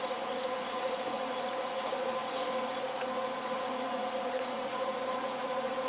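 Ohuhu marker nib stroking across paper as lanterns are coloured in, faint scratching over a steady hum, with a couple of light ticks near the end.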